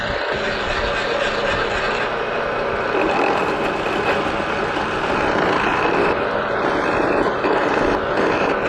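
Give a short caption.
Milling machine spindle running slowly with a seven-eighths-inch drill bit cutting a shallow countersink into a metal die. There are a few short handling sounds first.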